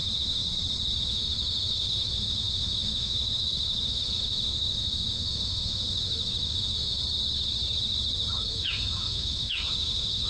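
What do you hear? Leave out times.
Steady high-pitched insect drone.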